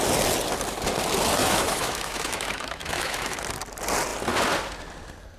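Crumpled brown packing paper crinkling and rustling as it is pulled out of a wooden shipping crate by hand, in a few uneven surges that fade near the end.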